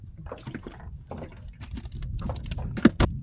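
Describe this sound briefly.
Water lapping and sloshing against a small boat's hull over a steady low rumble.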